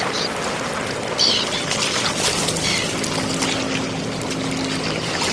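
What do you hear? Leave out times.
Light waves lapping and sloshing against rocking boats, with short high squeaks now and then.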